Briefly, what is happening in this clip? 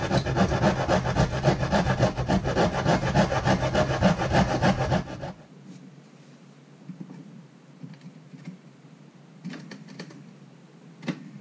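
Hand saw cutting wood at the edge of a cutout in a plywood cabinet panel, enlarging the opening.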